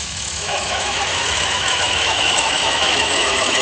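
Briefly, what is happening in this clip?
Remote-control 6x6 truck's electric motor and two-speed gearbox running as it drives, a steady mechanical whine with rattling of the gears and drivetrain.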